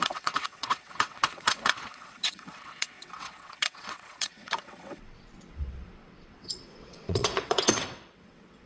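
Metal hand tools and sockets clinking and clattering on a workbench. Quick, irregular clicks run for about five seconds, then a short, louder clatter comes near the end.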